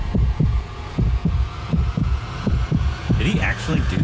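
Film-trailer soundtrack dropped to a low, heartbeat-like pulse of about four thuds a second over a steady low rumble.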